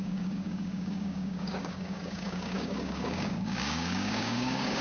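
Rock-crawling buggy's engine running at low revs, then revving up in a rising pitch about three and a half seconds in as the buggy climbs over boulders.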